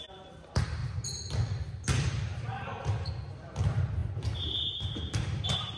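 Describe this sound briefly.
Indoor volleyball play in a large gym: several sharp smacks of the ball being hit, each echoing in the hall, with short high squeaks of sneakers on the hardwood floor between them.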